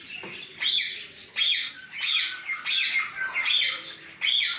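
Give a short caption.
Chopi blackbirds (graúnas) calling without pause: a chatter of sharp, varied notes.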